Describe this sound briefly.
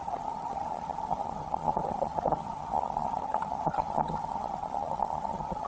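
Stream water heard through an underwater camera: a steady, muffled rushing with scattered small clicks and pops.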